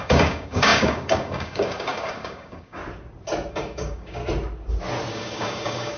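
Knocks and clatter as a bagless canister vacuum cleaner is handled and its plug pushed into a wall socket. About four and a half seconds in, the vacuum cleaner starts running with a steady, even hiss.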